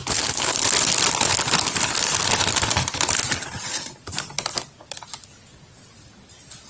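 Flour being tipped and shaken out of a small cup into a ceramic bowl: a dense crackling rustle for about three seconds, then a few light clicks before it falls quiet.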